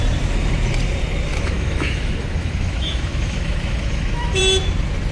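One short vehicle horn toot near the end, over a steady low rumble.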